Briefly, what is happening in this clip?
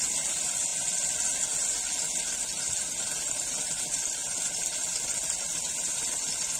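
Steady high hiss from a gas hob.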